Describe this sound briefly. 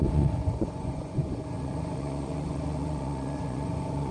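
Two front-loading washing machines, a Whirlpool FSCR70420 and an AEG L88840, running their rinse cycles side by side.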